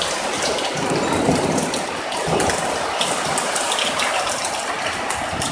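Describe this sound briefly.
Heavy thunderstorm rain pouring steadily.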